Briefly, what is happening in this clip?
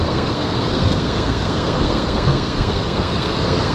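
Ocean swell surging and breaking against rock ledges: a steady, unbroken wash of whitewater.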